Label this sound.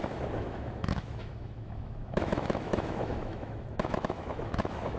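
fireworks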